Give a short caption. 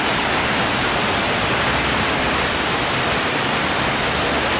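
Steady hiss of heavy rain mixed with car tyres swishing along a wet multi-lane road.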